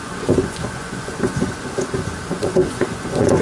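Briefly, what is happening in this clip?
Small screwdriver turning a tiny screw into a plastic model engine block, with irregular clicks, scrapes and knocks of the hands handling the plastic parts.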